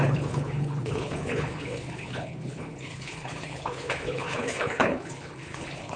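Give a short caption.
Water pouring from a hose into a large aluminium basin, with frequent small splashes as hands wash leafy stalks in the water.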